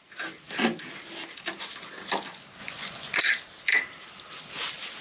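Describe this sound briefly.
Handling noise from fitting a wooden clean-out door with metal strap hinges and a latch: scattered clicks, scrapes and jangling of the hardware.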